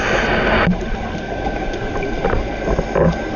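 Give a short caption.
Underwater noise picked up through a GoPro's waterproof housing during a scuba dive: a steady wash with gurgling bubbles.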